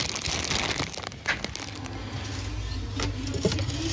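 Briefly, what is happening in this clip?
Handling noise as items on a shop shelf are picked up: rustling of plastic packaging with many light clicks and rattles, over a low steady hum.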